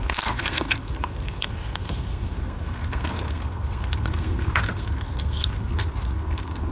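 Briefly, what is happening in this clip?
Plastic blister pack of a Broadline spot-on applicator being handled and peeled open: scattered light clicks and crinkles.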